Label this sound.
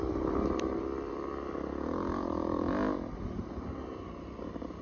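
dirt bike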